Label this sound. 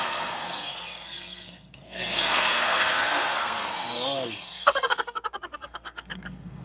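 electric drill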